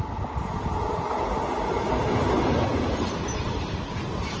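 Freight train passing close on the near track. The rumble builds to its loudest about two and a half to three seconds in. Covered sliding-wall wagons then roll by with light clatter and faint wheel squeals.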